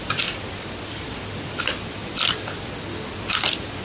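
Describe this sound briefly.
A handful of sharp plastic clicks and taps, some in quick pairs, as a plastic tool prods the scorpion and knocks against its plastic tub and gravel, with near silence between them.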